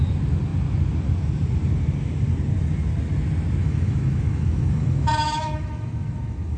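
Alsthom diesel-electric locomotive giving one short horn blast about five and a half seconds in as it approaches, over a steady low rumble.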